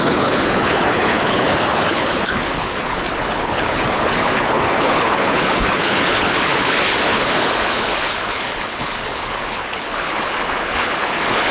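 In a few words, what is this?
surf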